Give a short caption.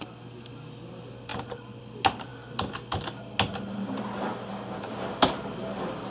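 Typing on an HP desktop computer keyboard: a run of irregular key clicks.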